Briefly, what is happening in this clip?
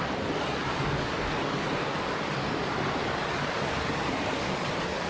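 Small waterfall cascading over rocks, a steady, unbroken rush of water close by.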